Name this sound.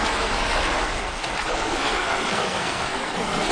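sea waves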